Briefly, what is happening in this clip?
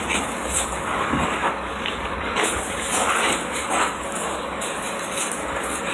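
A dog chewing and nosing a rubber ball about on gravel: scattered crunching and clicking of gravel and ball.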